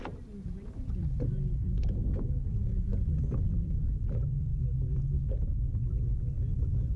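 Wind buffeting the camera microphone in a steady low rumble that grows louder about a second in, with a few sharp clicks scattered through it.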